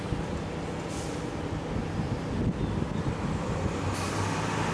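Steady city road traffic: a continuous low rumble and hiss of passing vehicles, with brief swells of higher hiss about a second in and again near the end.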